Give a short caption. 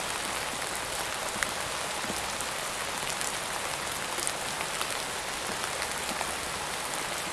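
Steady rain falling: an even hiss with scattered sharper drop ticks throughout.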